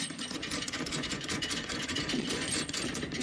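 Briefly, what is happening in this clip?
A metal fixing nut spun by hand up the threaded bar of a kitchen mixer tap, giving a steady metallic rattle of rapid clicks.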